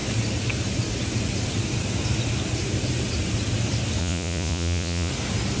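A cat purring steadily with a fast, even flutter, with a few faint licking ticks as it eats pâté from a hand.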